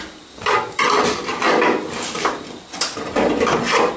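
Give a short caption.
Steel sheet-metal panels of a 1970 Dodge Challenger fender being pried apart along the flange with a steel rod after their spot welds were drilled out: irregular metallic clanks, scrapes and rattles.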